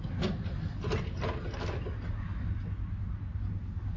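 Boat trailer's tongue jack being hand-cranked while hooking the trailer to a pickup's hitch, its gears clicking in a short uneven run of strokes during the first two seconds. A steady low rumble runs underneath.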